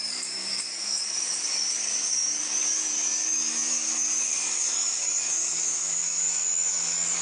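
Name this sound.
turbine engine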